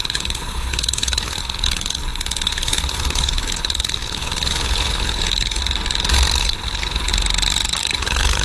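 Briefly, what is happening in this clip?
Dirt kart engines running hard at racing speed, heard from onboard a kart in a pack, with a steady high whine and a heavy, uneven wind rumble on the microphone.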